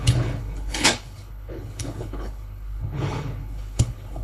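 Spatula stirring thick cake batter in a glass bowl: wet scraping strokes, with three sharp taps of the spatula against the glass.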